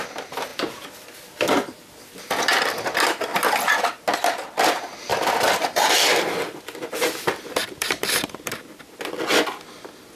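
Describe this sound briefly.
Clear plastic blister packaging being handled and pulled apart: long stretches of crinkling and crackling with sharp clicks.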